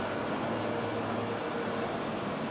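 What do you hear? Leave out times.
Steady whirring hum of running machine-shop equipment, with a faint high-pitched whine.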